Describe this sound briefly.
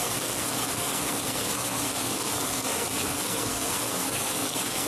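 Steady rain falling, an even hiss of rainfall with no let-up.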